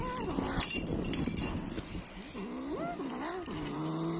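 Cat growling in drawn-out, wavering moans while it eats raw chicken, food-guarding, with wet clicking chewing and tearing sounds in the first second or so.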